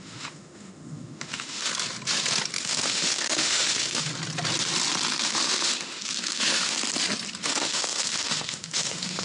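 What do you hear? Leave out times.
Footsteps crunching through dry leaf litter and brush, in an uneven walking rhythm.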